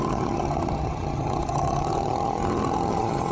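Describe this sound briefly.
Yamaha Grizzly 125 quad bike's single-cylinder engine running under way, its pitch wavering with the throttle.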